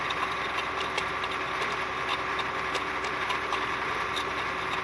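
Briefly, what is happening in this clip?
CAT 14G motor grader running as it rolls over the gravel strip, a steady engine and drivetrain noise with irregular sharp clicks and crackles of small rocks under the big front tire.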